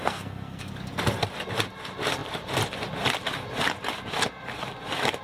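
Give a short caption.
A paddle blade scraping mussels and other marine growth off the bottom of an upturned dinghy: many rough scrapes and sharp clicks in quick succession.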